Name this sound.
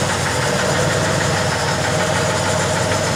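truck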